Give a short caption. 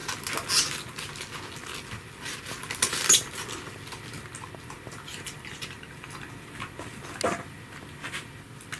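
Pembroke Welsh corgis biting, tearing and chewing raw cabbage leaves: irregular crisp crunches and leaf crinkling, with chewing in between.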